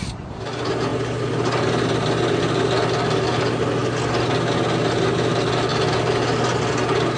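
Two short hisses from an aerosol can of oil-based spray varnish, then a drill press motor running steadily as its bit drills a hole into a mahogany drawer pull.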